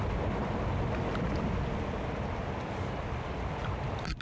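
Steady rush of shallow river water flowing over rocks, with wind buffeting the microphone. Near the end, two sharp clicks close together.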